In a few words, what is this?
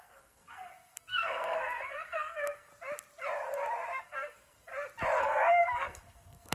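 hound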